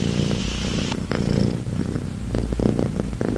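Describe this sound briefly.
Domestic cat purring quietly in a steady low rumble.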